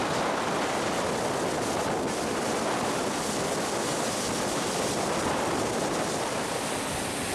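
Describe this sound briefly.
Case IH 8230 combine harvester with a Shelbourne stripper header running while harvesting wheat, a steady machine din.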